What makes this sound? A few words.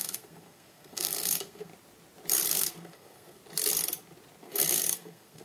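ratchet wrench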